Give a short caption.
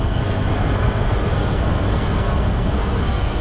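Wind rushing over the microphone of a camera riding on a moving motorcycle, a steady low rumble, with the motorcycle's engine droning underneath at a constant cruising speed.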